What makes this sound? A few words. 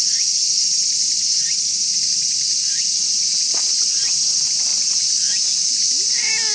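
cat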